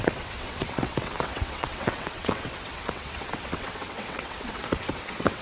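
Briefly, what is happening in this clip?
Steady rain, with large drops tapping irregularly and close by on an umbrella held overhead.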